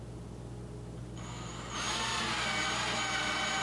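Cordless drill driving a screw through a black hinge into a wooden gate. The motor whine starts faintly about halfway in, grows louder within half a second, then runs steadily.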